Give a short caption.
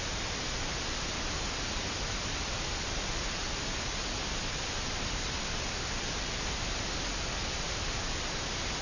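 Steady white noise: an even, unchanging hiss with no other sounds in it.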